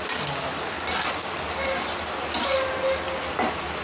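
Spinach-and-gram-flour pakodas deep-frying in hot oil in a metal kadai: a steady sizzle, with a few sharp clicks as a slotted spoon turns them against the pan.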